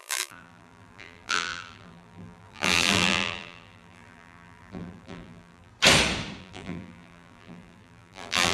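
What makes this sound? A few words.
cordless drill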